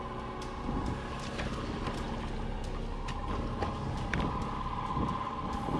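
Outboard motor running steadily at trolling speed, a constant hum with wind on the microphone and scattered light clicks from the fishing reel being cranked.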